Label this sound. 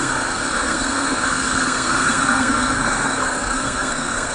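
motorcycle engine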